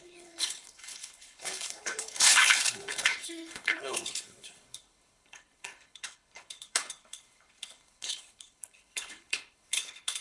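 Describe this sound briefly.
Dishes and cutlery clinking and clattering as tableware is handled.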